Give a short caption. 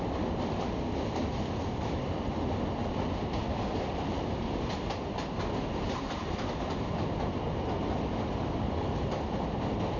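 New York City subway train running alongside at speed: a steady rumble of steel wheels on the rails, with frequent clacks over rail joints, heard from inside a moving car.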